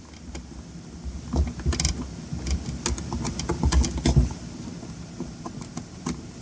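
Screwdriver working a stubborn screw loose inside a sheet-metal power supply case: scattered small clicks and scrapes of the tool on the screw and metal, over a low rumble of hands handling the unit.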